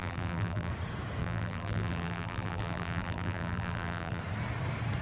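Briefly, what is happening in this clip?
Indoor basketball court ambience during a free throw: a steady low rumble of the big hall with murmur from players and spectators, and a few faint short ticks scattered through it.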